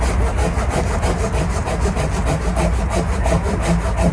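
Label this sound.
hand saw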